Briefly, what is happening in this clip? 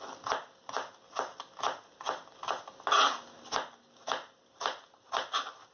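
Kitchen knife chopping an onion into small dice on a plastic cutting board.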